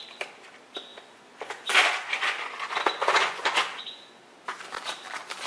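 A hard plastic storage case clacks a few times as it is set down in a tool-chest drawer. Then plastic bags crinkle and rustle as they are handled, in a long spell and again near the end.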